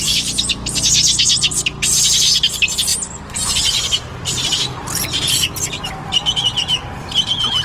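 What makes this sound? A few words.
animal calls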